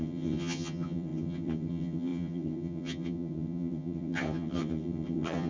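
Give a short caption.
Cloth rustling as a heavy coat is draped over a post, over a steady low hum.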